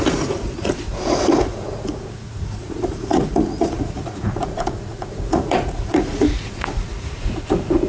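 Irregular small clicks, scrapes and light knocks of hands and pliers working the motor's retaining spring back into place on a tumble dryer's drive motor.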